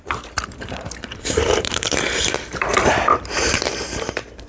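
Several people eating blue crab stew at the table: biting and sucking meat from pieces of crab shell and chewing, with scattered small clicks of chopsticks and dishes.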